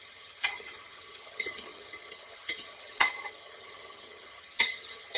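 Metal spoon clinking and scraping against a ceramic bowl, about nine sharp irregular clinks, as beaten egg is tipped into an electric multicooker's hot pot on sauté. Under it the egg and onion sizzle steadily as the egg starts to scramble.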